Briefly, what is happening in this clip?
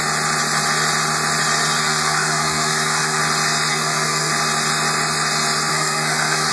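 CNC mill spindle running steadily while its cutter mills slots into a metal TEC cooling block: a constant mechanical hum with steady tones and a high whine.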